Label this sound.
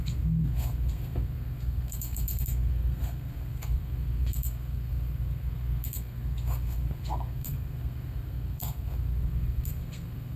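computer clicks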